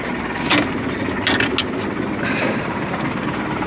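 A small boat's engine running at low speed, with a few sharp knocks and clicks about a second in and in the middle.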